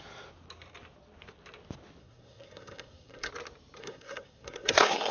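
KTM EXC-F front fork being pumped by hand to bleed air from fresh fork oil: faint, scattered clicks and oil sloshing in the fork tube. Near the end comes a sudden loud clatter as tools are knocked flying.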